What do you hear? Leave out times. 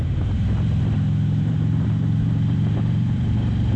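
Harley-Davidson touring motorcycle's engine running steadily at cruising speed, a low, even note with no gear changes or revving.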